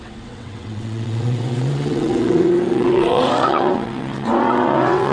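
Dodge Charger accelerating hard as it pulls away, its engine revs climbing, dropping sharply at an upshift about three and a half seconds in, then climbing again in the next gear.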